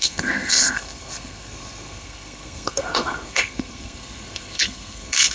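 A few faint scattered clicks and a short soft rustle as a metal nail-art stamping plate is slid out of its card sleeve and laid down on the table.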